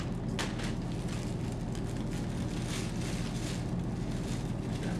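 Clear plastic poly bag crinkling and rustling as a sweatshirt is pulled out of it and shaken open, with a sharp crackle about half a second in.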